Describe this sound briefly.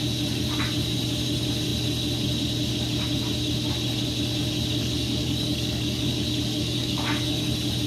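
Steady mechanical hum with a constant low drone and a faint high whine, and a few faint clicks scattered through it.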